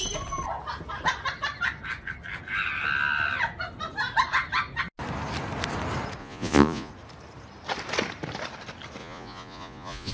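A dog panting quickly, with a short drawn-out vocal call about three seconds in; after a cut, a single sharp knock.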